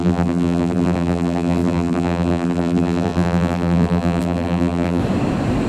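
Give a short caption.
Seibu 6000 series electric commuter train running into a station platform, its running noise slowly fading as it slows to a stop.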